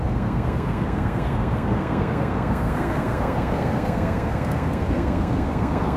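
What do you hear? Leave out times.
Steady road traffic on a busy city street: a continuous low rumble of passing vehicles with no single standout event.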